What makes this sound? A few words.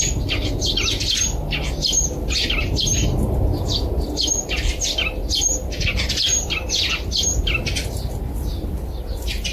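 songbird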